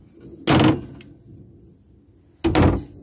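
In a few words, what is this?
cabinet door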